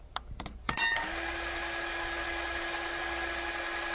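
A few faint clicks, then one sharp loud click about a second in, followed by a faint steady hum with a low tone that cuts off abruptly just after the end.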